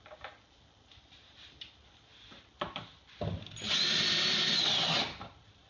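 Ryobi cordless drill driving a screw to fix a mending plate to the wooden bed frame: one steady high motor whine lasting about a second and a half, dipping in pitch as it stops. Before it come a few light taps and a couple of knocks from the screw and plate being handled.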